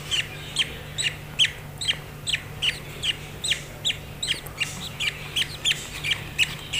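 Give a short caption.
Budgerigar chicks begging for food.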